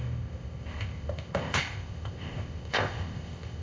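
Three sharp clicks, two in quick succession in the middle and one about a second later, as a flathead screwdriver pries at the edge of a Samsung Galaxy Tab 2 10.1's glass touch panel. A steady low hum runs underneath.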